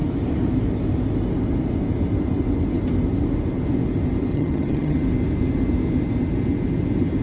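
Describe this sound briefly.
Airliner cabin noise during descent: a steady rushing drone with a faint high, steady whine.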